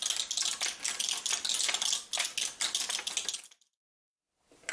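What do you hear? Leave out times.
Steel balls clattering down an inclined wooden pegboard, striking rows of metal screws in a dense, rapid rattle of clicks.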